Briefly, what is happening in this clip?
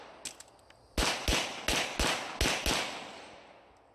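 A shot-timer beep.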